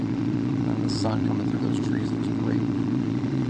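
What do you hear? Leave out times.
Cruiser motorcycle engine running at a steady cruise, heard from the rider's seat with wind noise.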